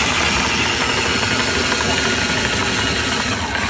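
Electric anchor windlass running, hauling the anchor chain in over the bow roller: a loud, steady motor and chain noise.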